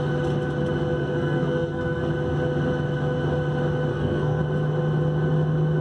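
Steady hum of a Boeing 737-800 on the ground during pushback, heard from inside the passenger cabin: a constant machine drone made of several held tones over a low rumble, growing slightly louder toward the end.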